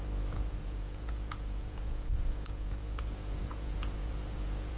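Computer keyboard keys being typed one at a time, a slow, uneven run of about eight clicks, over a low steady hum.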